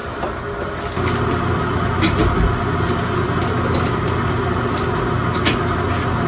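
Steady low hum with a few short light clicks and knocks as a rice cooker's inner pot is set in place and its plug pushed into the wall outlet.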